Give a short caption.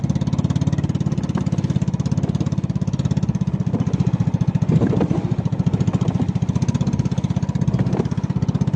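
Small fishing boat's engine running steadily while under way, with a continuous rush of water along the hull.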